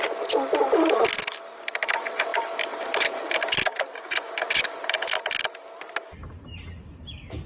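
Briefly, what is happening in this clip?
Irregular clicks, scrapes and squeaks of hands-on work: cam cleats being set on a wooden board and fastened with a cordless drill-driver.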